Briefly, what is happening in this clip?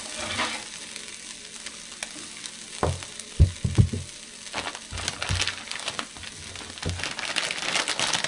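Food sizzling on a Blackstone flat-top griddle, a steady hiss.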